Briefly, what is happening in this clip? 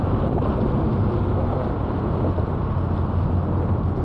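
Wind blowing across the microphone as a steady rushing noise, over choppy water washing against concrete breakwater blocks.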